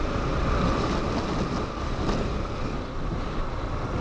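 Wind rushing over a helmet-mounted camera's microphone on a moving Yamaha Lander 250 motorcycle, with its single-cylinder engine running under the steady rush.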